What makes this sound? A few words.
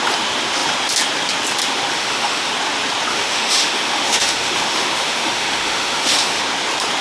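bamboo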